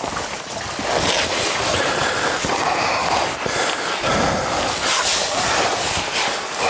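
A caver's suit rustling and scraping against rock in irregular bursts as he squeezes down into a narrow cave entrance, with small knocks of gear and boots on stone.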